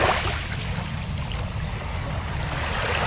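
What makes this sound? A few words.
lake waves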